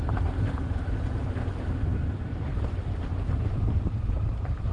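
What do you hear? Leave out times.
Honda Transalp XL600V's V-twin engine running steadily under way, with wind noise on the microphone.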